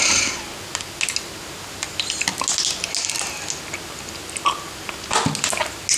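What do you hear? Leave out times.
Close-miked wet chewing of honeycomb, with sticky smacking clicks.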